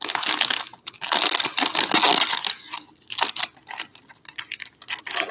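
Foil wrapper of a baseball card pack crinkling and crackling as it is torn open and the cards are slid out, densest in the first half, then a few lighter crinkles.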